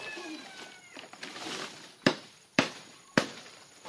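Three sharp chops of a blade into palm-frond stalks, about half a second apart, in the second half. Before them comes a brief cry that falls in pitch.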